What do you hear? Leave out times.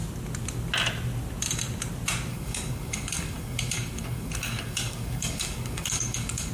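Wrench ratcheting on the motorcycle's rear shock mounting bolts as they are tightened toward 32 foot-pounds.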